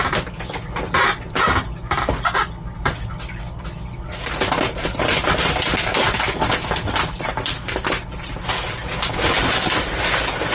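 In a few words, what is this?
scissors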